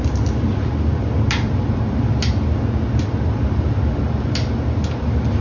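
Torque wrench tightening LS V8 cylinder head bolts on the first 25 ft-lb pass: a quick run of three sharp clicks near the start, then single clicks about a second apart. A steady low hum lies underneath.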